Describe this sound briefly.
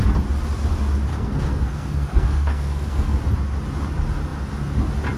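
Small catamaran's engine running steadily under way, a low drone, with the rush of wind and water over it.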